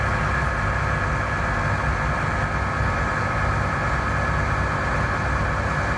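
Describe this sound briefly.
Steady machine hum: a low rumble with a few held tones.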